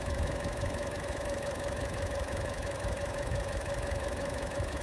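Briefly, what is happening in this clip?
Car engine idling steadily with a constant whine, running for a combustion-leak test of its coolant; the engine's head gasket is sound.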